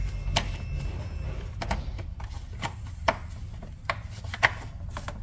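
Plastic air intake duct being pushed and worked onto the throttle body by hand: scattered clicks, knocks and rubbing, the sharpest about half a second in and three more from the middle to near the end.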